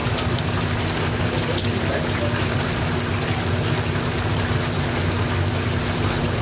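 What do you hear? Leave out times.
Hot frying oil sizzling and crackling densely around whole chickens fresh out of the deep fryer, with a steady low hum underneath.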